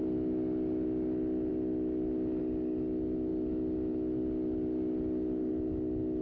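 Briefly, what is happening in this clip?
Small engine running steadily close by, holding one unchanging pitch.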